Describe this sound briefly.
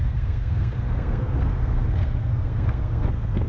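BMW K100 motorcycle engine under way.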